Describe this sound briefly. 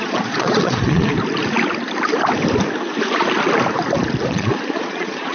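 Small waves lapping and splashing at the water's edge in uneven swells, louder at moments, with some wind.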